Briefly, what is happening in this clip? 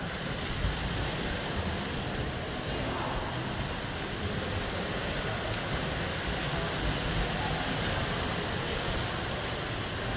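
Water polo players splashing and churning the pool water, heard as a steady, even wash echoing in an indoor pool hall.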